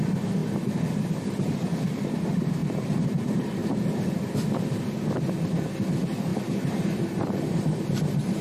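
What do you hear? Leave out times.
Jan Shatabdi Express train running at speed: a steady rumble of wheels on the rails, with wind noise.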